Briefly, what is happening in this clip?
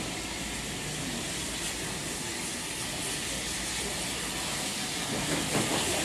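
Steam locomotive and its carriages moving slowly along the platform, wheels rumbling over the track, with steam hissing from low down by its wheels, where the cylinder drain cocks are open.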